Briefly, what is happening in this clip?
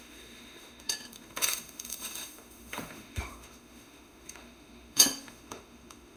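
A metal spoon clinking against an empty glass bowl: several separate ringing clinks spread through.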